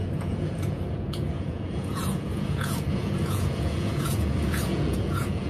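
Someone chewing crispy fried potato-and-cheese sticks: a run of short, dry crunches, about one every half second or so.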